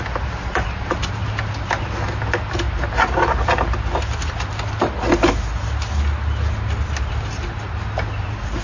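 Plastic electrical connectors being unclipped from BMW VANOS solenoids: a handful of sharp clicks and light knocks at irregular moments, over a steady low rumble.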